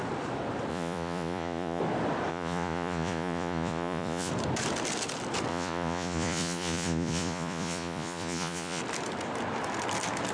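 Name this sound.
traffic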